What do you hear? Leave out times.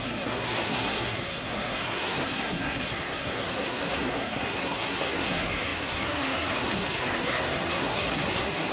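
A long freight train's double-stack container well cars rolling past close by. The steel wheels make a steady, loud noise on the rail that does not let up.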